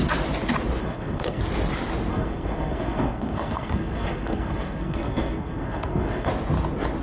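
Irregular clicks and taps of a computer mouse and keys at a laptop desk, with one louder click about one and a half seconds in.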